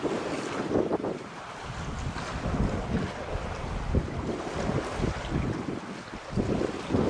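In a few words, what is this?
wind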